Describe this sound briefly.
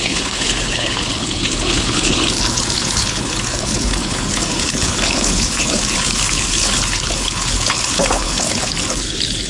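A breaded lingcod fillet sizzling as it fries in a pan of hot oil.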